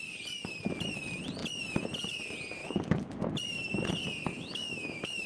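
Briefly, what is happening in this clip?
Helios Feuerwerk 'Screaming Grizzly' 300-shot whistling fireworks cake firing in rapid succession: each shot gives a high, screaming whistle as it climbs, with many whistles overlapping and sharp launch pops and cracks throughout.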